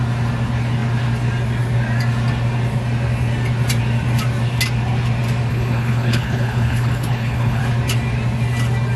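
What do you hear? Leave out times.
A steady, loud, low machine drone, with scattered light clicks and ticks of a wire and sensor lead being worked along the aluminium fins of a refrigeration evaporator coil.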